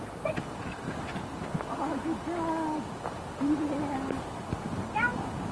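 A dog's paws knocking on a wooden agility table, with one sharper knock about three-quarters of the way through, over faint voices.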